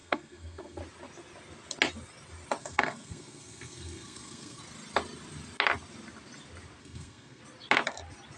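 Small stones clicking against a metal magnet and against each other as they snap onto it and are set down, about eight sharp clicks spread a second or so apart.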